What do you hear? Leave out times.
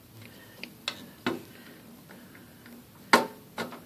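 Hand screwdriver driving small screws into a graphics card's circuit board: irregular sharp metal clicks and ticks as the tip seats and turns in the screw heads, two of them louder than the rest.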